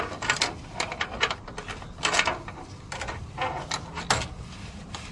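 Ratchet on a long extension with a swivel socket working the bottom bolt of an engine mount: irregular runs of sharp clicks and metal-on-metal clinks.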